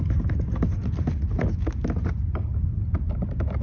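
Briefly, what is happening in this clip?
Screwdriver working small screws into the plastic heater-core box of a Mercedes 190E: a run of light clicks and ticks.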